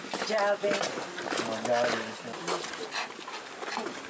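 Short bits of untranscribed talk from a group walking, with scattered footsteps on stone paths and steps.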